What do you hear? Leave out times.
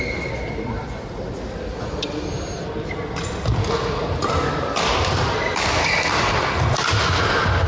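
Badminton rally in a large, echoing hall: sharp cracks of rackets striking the shuttlecock and short squeaks of shoes on the court floor, with a crowd talking.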